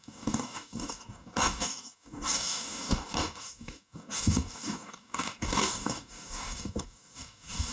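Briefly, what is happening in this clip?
A parcel being torn open and its packaging rustled by hand: irregular rips and crackles.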